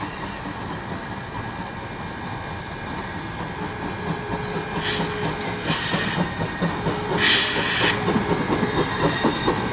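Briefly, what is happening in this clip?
Railroad cars clacking over rail joints as a train rolls past.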